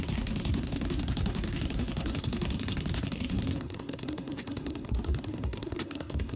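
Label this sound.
motorcycle engine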